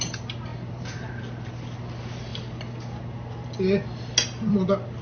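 Spoons and forks clicking and scraping on plates during a meal, a string of small clinks over a steady low hum. About three and a half seconds in, a few short vocal sounds are the loudest part.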